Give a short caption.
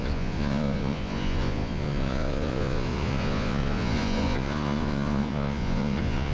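A Honda dual-sport dirt bike's single-cylinder engine, heard from on board, pulls steadily under load as the bike climbs a dirt track. The engine note stays loud and even, without big revs up or down.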